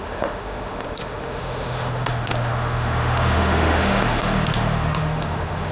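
Fingers picking up cassava rice and side dishes from a plastic takeaway box, making small sharp clicks and soft scraping rustles. Underneath, a low vehicle engine hum builds from about two seconds in and peaks around the middle.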